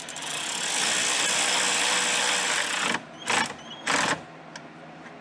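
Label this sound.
power drill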